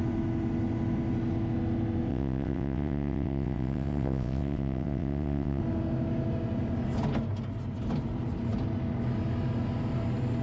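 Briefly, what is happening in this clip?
ASV RT-40 compact track loader's diesel engine running steadily under load, heard from inside the open cab, while the bucket scalps sod and is raised with a load of turf.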